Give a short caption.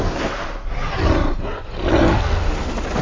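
Giant ape roaring: a deep roar in several surges over a heavy low rumble, as a film effect.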